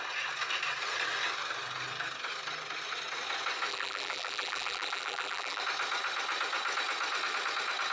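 Tractor engine starting up and then running with a fast, even chug of about eight beats a second. It cuts off abruptly near the end.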